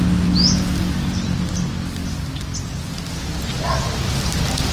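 Wood fire crackling under spit-roasted chickens, with sharp pops near the end. A low steady hum fades out over the first couple of seconds, and a few short high chirps come and go.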